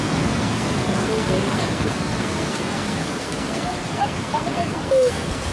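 Steady wash of ocean surf against a rocky shore, with a few faint, short bits of voices in the second half.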